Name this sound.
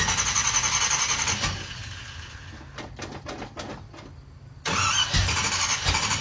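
truck engine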